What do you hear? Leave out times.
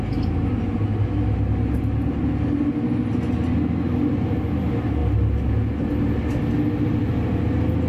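Diesel city bus with a Voith automatic gearbox heard from inside: steady engine rumble.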